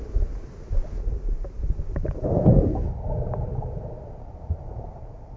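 Muffled underwater water noise: a low rumble with scattered sharp clicks, and a louder surge of water sound about two and a half seconds in.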